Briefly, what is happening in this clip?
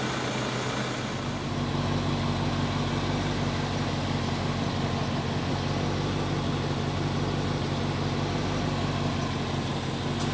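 A car engine idles steadily.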